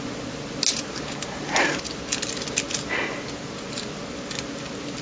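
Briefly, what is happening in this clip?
Small plastic pieces of a Kinder Surprise toy car being handled and pressed together by hand to snap them into place: soft rustling and scattered light clicks.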